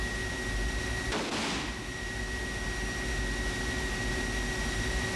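A single short burst of noise about a second in, as a bullet strikes an aircraft wire harness in a ballistic test. It sits over a steady, loud hiss and hum.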